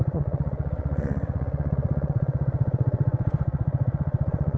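Royal Enfield Meteor 350's single-cylinder engine running steadily at low revs, with an even, rapid beat of firing pulses.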